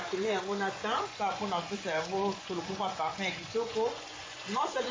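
Lamb chops sizzling in a frying pan under a woman's voice. The voice is the loudest sound and breaks off for about a second near the end, leaving only the sizzle.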